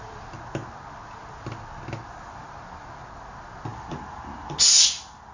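Several light knocks and taps in a small room, then a short, loud burst of hiss about four and a half seconds in.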